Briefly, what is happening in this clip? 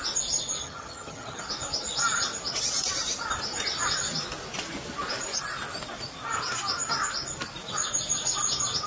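Wild birds calling: repeated short bouts of rapid, high trilling chirps alternating with lower chirping calls.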